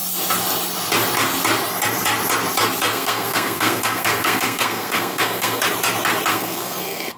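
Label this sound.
hammer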